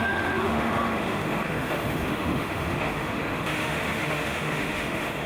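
Heavy-haulage truck with a multi-axle trailer running, heard as a steady, even noise with a few faint high tones.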